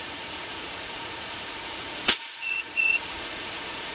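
A single shot from a .22 calibre PCP air rifle, a sharp crack, followed by two short high beeps from the chronograph as it registers the pellet's speed.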